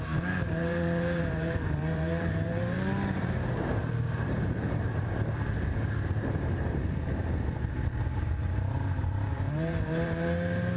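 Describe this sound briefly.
Snowmobile engine running under way, its pitch rising and falling with the throttle.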